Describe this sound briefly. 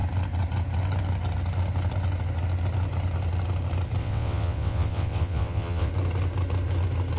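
Modified pulling truck's open-stacked engine running at low speed off the track, a loud, steady, deep rumble.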